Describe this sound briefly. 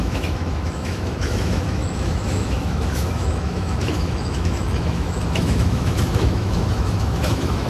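Diesel engines of heavily loaded trucks running steadily in a low drone.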